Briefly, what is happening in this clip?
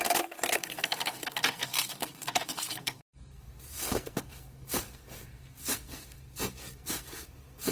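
Hands squeezing, tearing and crumbling a thick, crumbly 'tofu dregs' slime in a bowl: a dense run of sharp crackles and popping clicks.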